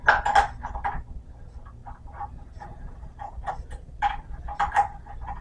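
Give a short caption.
Light, irregular metallic clicks and taps from the SvBony SV520 mount's saddle plate being set back in place and its Allen bolts being threaded in by hand. The clicks come in a few short clusters.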